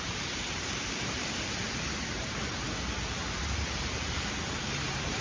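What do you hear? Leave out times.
Steady rain falling in a city street: a loud, even hiss with no breaks.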